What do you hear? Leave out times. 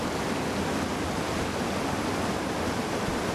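Steady rush of the Uchan-Su waterfall's water pouring over the rock lip, with wind buffeting the microphone.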